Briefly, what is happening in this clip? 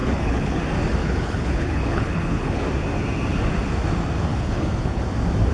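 Subway train running over the terminal's yard tracks.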